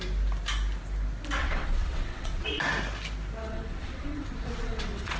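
Hands handling and smoothing a chiffon scarf on a mannequin head: short soft rustles, with one sharp click a little under three seconds in, over a steady low hum.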